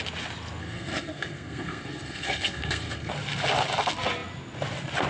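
Packaging being handled and pulled at while a boxed kitchen knife set is opened: scattered rustling and small clicks, with one sharp click about five seconds in.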